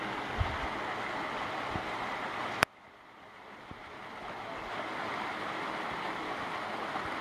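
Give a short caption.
Water splashing steadily into a pond.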